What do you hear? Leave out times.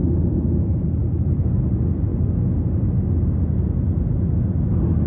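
Steady cabin noise inside a Boeing 737-800 in flight: a dense rush of airflow and engine drone.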